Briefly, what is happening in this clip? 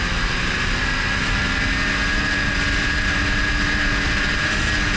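Ski-Doo snowmobile engine running steadily as the sled cruises along a trail.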